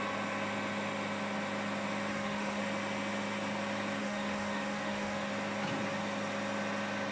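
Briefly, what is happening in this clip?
A large engine running steadily at a constant idle, with a steady whine over it.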